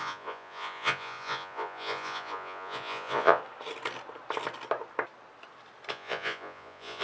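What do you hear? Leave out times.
Hook knife and straight carving knife shaving dried olivewood.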